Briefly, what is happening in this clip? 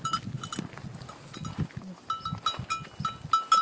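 Sheep's collar bell clinking again and again with a clear ringing tone as the ewe moves her head, over low rumbling close to the microphone.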